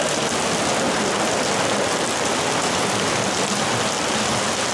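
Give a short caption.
Heavy rain pouring steadily onto pavement covered in standing water, drops splashing densely on the surface.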